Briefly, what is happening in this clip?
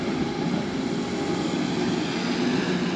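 Hyundai HX330L excavator's diesel engine running steadily under load while the machine digs into a dirt pile, with a few brief knocks along the way.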